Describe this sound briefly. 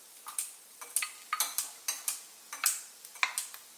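Diced shallots and ham frying in a non-stick pan: a steady sizzle with small clicks of stirring.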